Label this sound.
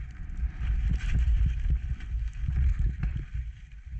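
skis on snow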